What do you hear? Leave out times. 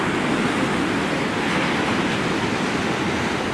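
Big surf breaking and washing up onto a sandy beach: a steady rush of water noise that swells a little and eases as each set of waves comes in.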